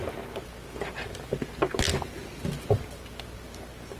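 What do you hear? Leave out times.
Scattered small clicks and taps of hands handling thin wires and a pair of pliers on a carbon-fibre drone frame.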